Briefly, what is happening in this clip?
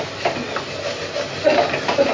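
Wooden spatula stirring and scraping onion-tomato masala with ground spices as it fries in oil in an aluminium pressure cooker: a sizzle under repeated, uneven scrapes against the pot's base.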